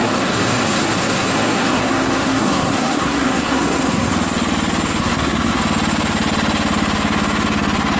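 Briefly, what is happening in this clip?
Gas engine of a Woodland Mills HM130 MAX portable band sawmill running steadily while the band blade saws through a log.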